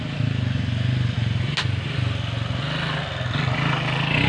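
A small engine running steadily, with one sharp click a little under two seconds in.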